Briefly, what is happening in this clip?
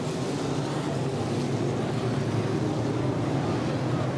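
A field of street stock race cars running hard around a dirt oval: many engines at once blending into one loud, steady drone.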